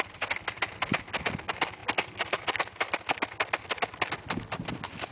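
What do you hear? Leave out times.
Footsteps crunching through snow.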